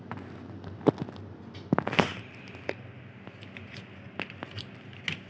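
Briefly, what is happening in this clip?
Handling noise from a laptop motherboard being shifted and set down on a rubber work mat: a scatter of light clicks and knocks.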